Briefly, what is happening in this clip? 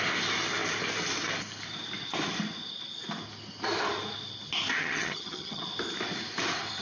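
Kittens scrambling through the holes of a cardboard box house, a few sharp knocks and scrapes of bodies and claws against the cardboard over a steady hiss.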